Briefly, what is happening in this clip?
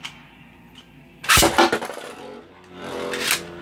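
Scattered plastic clicks as Beyblade Burst tops are fitted to their launchers.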